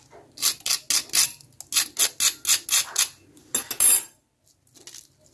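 Crisp fried crust of a red poha and potato snack crackling under the fingers: a run of short crisp clicks, about four a second, then one louder crack about three and a half seconds in.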